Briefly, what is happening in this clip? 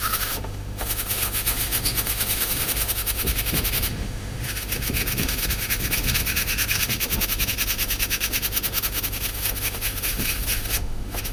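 A brush scrubbing a circuit board wet with isopropyl alcohol to clean off solder flux. It makes a rapid, scratchy back-and-forth scrubbing in four stretches.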